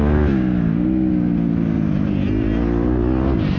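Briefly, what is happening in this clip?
Dirt bike engine being ridden hard off-road, revving up and falling back again and again as the throttle is worked, with some clattering.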